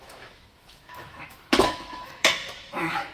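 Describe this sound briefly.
A weightlifter's forceful, sharp breaths of effort through repetitions of a hard set.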